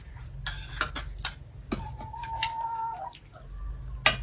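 A hen gives one drawn-out call about two seconds in, among sharp clinks of spoons against plates.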